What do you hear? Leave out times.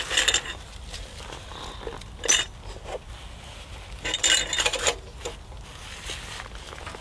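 Metal hurricane lantern being handled: its wire bail and frame rattle and clink in two short bursts.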